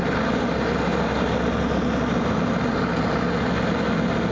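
Steady engine and rushing-air noise of an airliner heard from inside the cabin during descent, with a constant low drone.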